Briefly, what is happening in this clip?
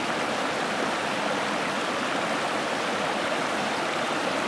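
Small waterfall pouring over rock and splashing into the pool below: a steady, unbroken rush of water.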